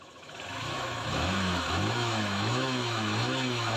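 Honda Shine's freshly rebuilt 125 cc single-cylinder four-stroke engine revving. It builds up about a second in, then is blipped up and down repeatedly with the throttle, running smoothly.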